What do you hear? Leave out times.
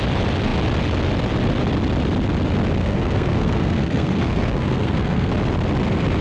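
Biplane in level cruise flight heard from its cockpit: a steady drone of engine and rushing wind.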